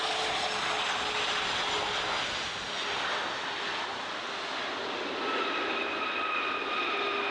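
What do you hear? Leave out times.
Twin rear-mounted turbofans of a Bombardier CRJ-type jet landing. The engine whine and rumble build as it approaches, and the whine drops slowly in pitch as it passes close.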